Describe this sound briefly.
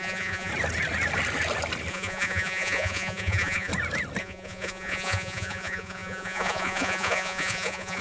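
A flock of ducks and ducklings calling, many short overlapping calls with no break.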